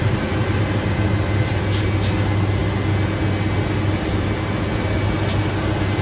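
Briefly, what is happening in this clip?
Steady low rumble of urban outdoor background noise.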